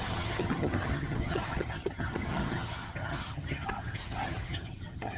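A person whispering and muttering under their breath while counting, over a steady low rumble inside a car.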